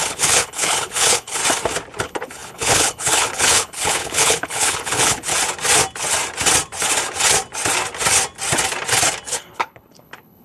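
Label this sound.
crosscut saw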